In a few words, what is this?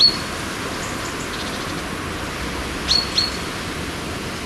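bird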